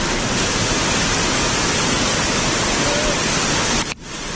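Steady rush of white water in a river rapid. It drops away sharply for a moment about four seconds in, then returns.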